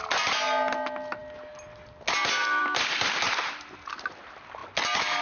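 A TTI TR-9 9mm carbine fires quick strings of shots at steel plates, and each string is followed by the plates ringing in clear, lingering tones. The groups come at the start, about one and a half seconds in and near the end. The carbine is cycling a magazine of mixed junk ammunition, some rounds loaded backward, without a jam.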